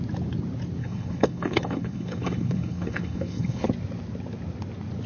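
Low steady hum around a small wooden fishing boat at sea, with scattered sharp clicks and knocks of fishing gear being handled in the boat, a cluster of them about one and a half seconds in.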